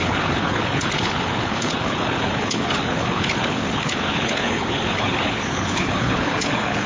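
Irregular sharp metallic clicks and clinks of a steel hex key working a bolt on the propeller-shaft flange, over a steady background hiss.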